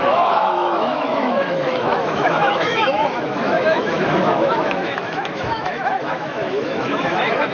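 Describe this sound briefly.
Many voices shouting and chattering over one another: football players calling on the pitch and spectators talking.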